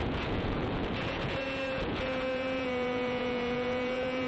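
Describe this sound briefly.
UM Stryker micro flying wing's electric motor and propeller whining in flight.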